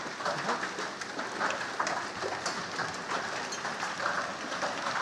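Hail and heavy rain pelting down, a dense hiss of countless small hits.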